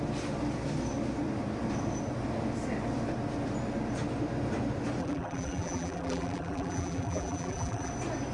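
MRT300-series diesel railcar rolling slowly into a platform, heard from the cab: a steady low engine and running drone with occasional faint clicks. A thin high squeal comes in about five seconds in and holds as the railcar slows.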